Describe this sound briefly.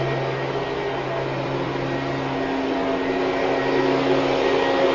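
A motor running steadily: a loud, even hum that holds one pitch.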